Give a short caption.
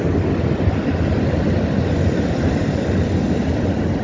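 Wind buffeting a phone's microphone.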